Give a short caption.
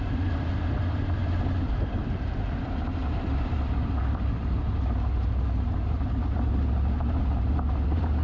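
Vehicle engine running steadily as it drives an off-road dirt track, a constant low drone mixed with even tyre and road noise.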